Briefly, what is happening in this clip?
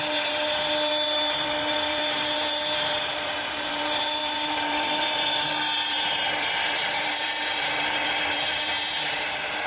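High-speed router spindle of a CNC wood lathe carving a square wooden blank.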